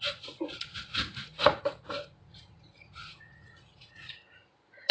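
A handheld tube apple corer being pushed and twisted through a whole raw apple: a quick run of crunching clicks in the first two seconds, then fainter scraping, and a sharp knock near the end.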